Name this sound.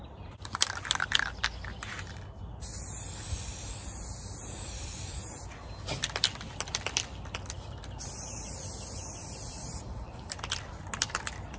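spray paint can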